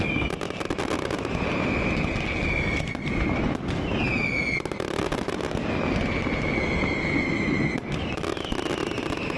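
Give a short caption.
Aerial fireworks display: a continuous run of bangs and crackles.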